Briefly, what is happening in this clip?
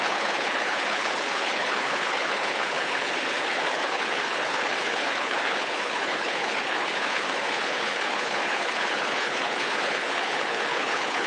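Steady rain falling on forest foliage: an even, unbroken hiss with no single drops standing out.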